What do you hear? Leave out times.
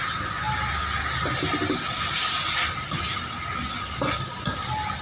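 Sweetened grated-coconut filling with a pandan leaf sizzling in a metal wok as its liquid cooks off, while a spatula stirs it, with scattered scrapes and taps of the spatula against the pan.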